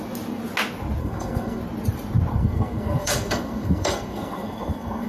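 A few sharp light clicks and taps from a hand handling the metal mechanism of a kerosene Stirling engine fan, about half a second in and twice more midway, over low steady background noise.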